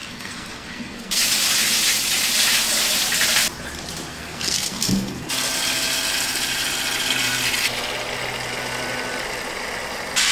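Water running in three spells of about two seconds each, with a single knock between the first two and a faint steady machine hum underneath.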